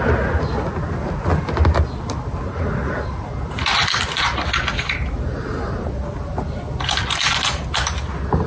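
Small stamp-game tiles clicking and clattering as a hand picks through them in a wooden box and sets them down on the mat. The clicking comes in two short flurries, one about three and a half seconds in and one about seven seconds in.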